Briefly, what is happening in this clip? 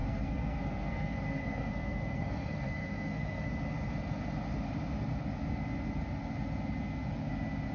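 Case IH 7230 combine harvester running under load while cutting and threshing wheat: a steady engine and machinery drone with a thin, steady high whine on top.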